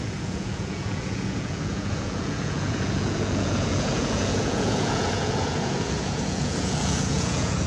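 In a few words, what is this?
engine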